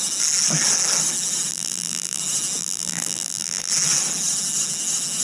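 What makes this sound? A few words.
fishing reel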